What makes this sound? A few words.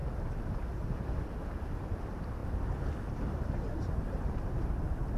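wind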